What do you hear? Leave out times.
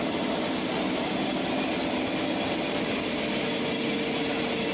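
Combined wire-drawing and scourer-making machine running.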